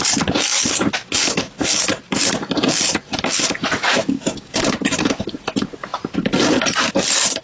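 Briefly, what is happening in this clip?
Wrench and steel hardware clicking and knocking as a nut is tightened to bolt a bucking-spike plate onto the chainsaw's body.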